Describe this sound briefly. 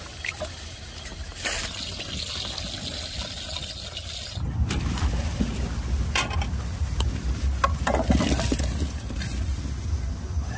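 Moringa pods being washed by hand in a metal bowl of water: small splashes and clinks.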